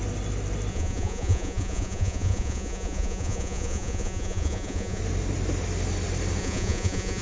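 A steady low mechanical drone, like an engine idling, under a constant hiss.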